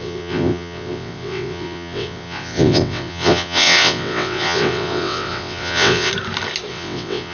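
Hands working with lace trim and craft tools: scissors snipping, scattered clicks and knocks, and a loud rustle about two and a half to three and a half seconds in as tools are set down and picked up.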